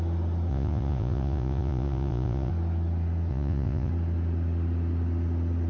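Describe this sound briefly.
Turboprop engines and propellers of a twin-engine commuter plane droning steadily, heard inside the cabin during the climb after takeoff.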